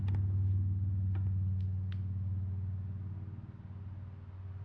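A steady low motor hum runs underneath throughout. Over it come a few light metallic clicks and two short rings in the first couple of seconds, as the steel pedal assembly and its bolts are handled.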